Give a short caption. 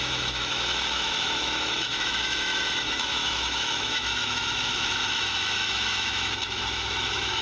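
Aprilia Tuono V4 R's V4 engine running through a full titanium Akrapovic Evo exhaust with a carbon-fibre can while the bike rides along. The engine note climbs slowly.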